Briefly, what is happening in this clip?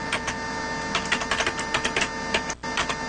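Typing on a computer keyboard: irregular key clicks over a steady electrical hum.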